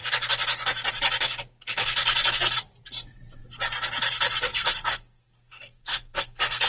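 Small abrasive stick rubbed in quick back-and-forth strokes over a small plastic model-kit part, filing away leftover flash. The strokes come in spells with a few brief pauses.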